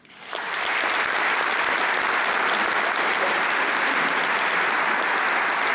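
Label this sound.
applause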